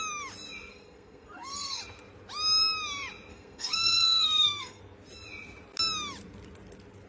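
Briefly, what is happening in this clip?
A young kitten meowing over and over.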